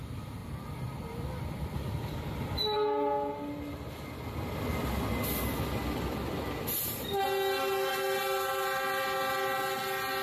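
Two CC 206 diesel-electric locomotives running in multiple, passing close at speed: engine rumble builds, with a short horn blast about two and a half seconds in and a long, held horn blast from about six and a half seconds in as the locomotives go by and the coaches follow.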